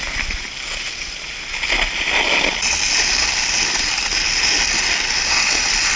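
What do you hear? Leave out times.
Dog sled runners hissing steadily over snow as the husky team pulls the sled along.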